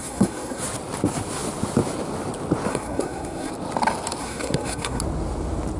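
Scattered light knocks, clicks and scuffs: footsteps on loose dug garden soil and the handling of the camera as it is taken up by hand, with a sharper click at the very start.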